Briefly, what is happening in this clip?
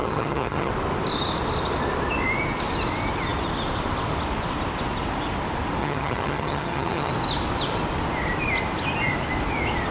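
A stream of running water rushing steadily.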